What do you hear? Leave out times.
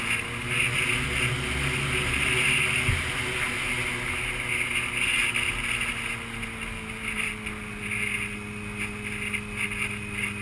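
Vehicle engine running steadily with wind and road noise.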